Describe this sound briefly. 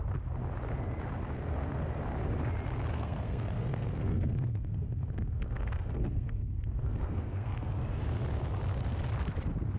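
Wind buffeting a camera microphone during a parachute descent under an open canopy: a loud, steady rush, heaviest in the deep low end, easing briefly a few times.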